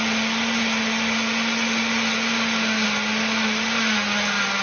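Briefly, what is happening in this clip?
Countertop blender motor running, puréeing a habanero-mango mayonnaise sauce.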